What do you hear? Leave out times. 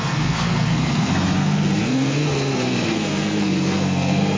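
Jeep Wrangler YJ on 35-inch tyres driving off-road through mud, its engine running at a steady low pitch with a sharp knock or two.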